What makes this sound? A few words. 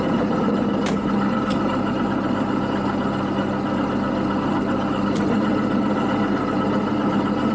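milling machine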